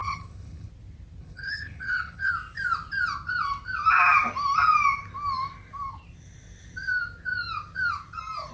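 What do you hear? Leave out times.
Seven-week-old Chihuahua x Fox Terrier puppy whining: a string of short, high whimpers, each falling in pitch, in three bouts with brief pauses between.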